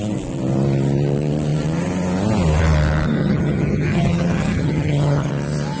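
Race motorcycles carrying grain sacks running hard on a dirt track, the engine pitch mostly steady, dipping and rising again about two seconds in.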